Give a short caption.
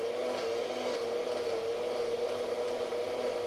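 Electric countertop blender motor running as it purées watermelon chunks with water into a smooth liquid.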